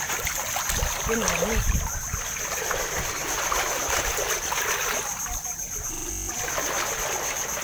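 Shallow seawater lapping and rippling at the shore, with wind gusting on the microphone now and then and a steady high hiss underneath.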